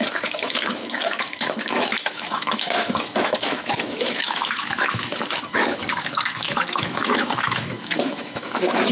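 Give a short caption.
German shepherd dog chewing and crunching dried meat treats, a fast, irregular run of crackling bites and clicks.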